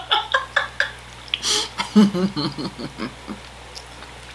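A woman laughing: a quick run of short laughs in the first second, then a breathy exhale and softer chuckles that die away after about three and a half seconds.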